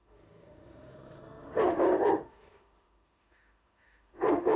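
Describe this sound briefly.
Young Cane Corso barking in four rapid bouts of several deep barks each.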